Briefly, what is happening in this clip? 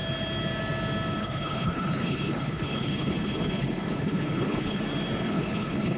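Helicopter in flight heard from inside the cabin: loud, steady engine and rotor noise with a constant whine over it.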